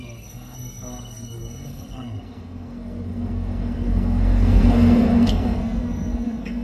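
Low rumble of a passing motor vehicle, swelling to its loudest about four and a half seconds in and then fading.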